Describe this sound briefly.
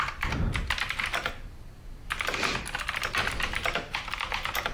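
Typing on a computer keyboard: a fast, continuous run of key clicks, broken by a few brief pauses.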